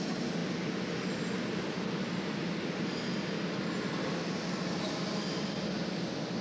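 Steady mechanical rumble with a low hum, unchanging throughout and with no distinct knocks or events.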